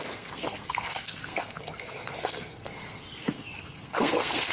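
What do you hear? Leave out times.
Pool water splashing and sloshing as a pug paddles through it, in bursts with a few single splashes between.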